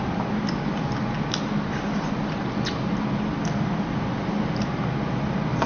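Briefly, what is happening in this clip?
A person eating braised pork hock: scattered small clicks and smacks of chewing and utensils.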